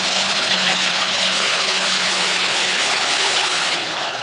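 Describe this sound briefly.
Super stock pulling tractor's engine running hard at full power, loud and steady.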